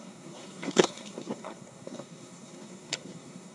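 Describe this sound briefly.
Scattered scuffs and knocks of movement in wet mud.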